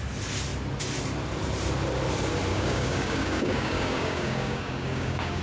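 A hand brush sweeping in repeated strokes across a wooden tabletop, over the steady hum of an engine running in the background. A single sharp knock sounds about three seconds in.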